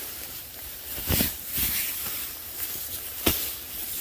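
Soft rustling of hammock fabric and clothing as a person climbs into a hammock, with three brief knocks about a second, two seconds and three and a half seconds in.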